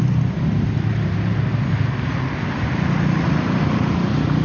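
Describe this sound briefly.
Airbus A320's CFM56 turbofan engines passing overhead on climb-out.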